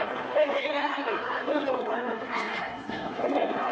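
Several people talking over one another in a large hall, in lively chatter.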